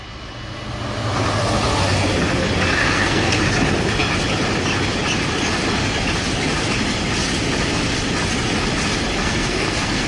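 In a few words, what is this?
freight train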